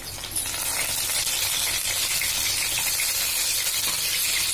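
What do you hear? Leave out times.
Crumb-coated fish fillet shallow-frying in hot oil in a pan, sizzling and crackling steadily.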